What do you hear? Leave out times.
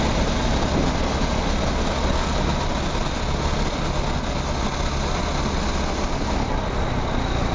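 A 9 hp four-stroke single-cylinder rental kart engine running steadily under way, with a dense rushing noise over it.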